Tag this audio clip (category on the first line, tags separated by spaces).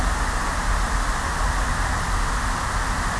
Soundscapes > Nature
meadow soundscape natural-soundscape phenological-recording alice-holt-forest raspberry-pi nature field-recording